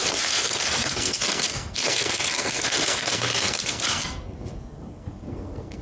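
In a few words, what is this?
plastic packaging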